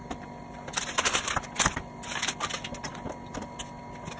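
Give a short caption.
Irregular knife taps and scrapes on a plastic cutting board and light clinks of a steel bowl as raw chicken breasts are trimmed and portioned by hand, with a few short stretches of rustling. A faint steady hum runs underneath.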